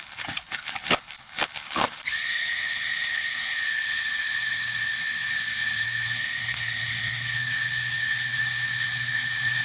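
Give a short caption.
3Doodler 3D pen's motor whining steadily as it feeds plastic filament, in two long runs.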